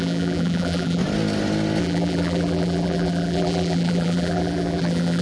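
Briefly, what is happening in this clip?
A small go-kart engine runs and revs as the kart slides its off-road tyres around on dirt, the engine note rising and falling.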